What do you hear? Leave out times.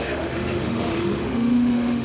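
Limited late model race car engines running at slow caution pace as the field circles the track.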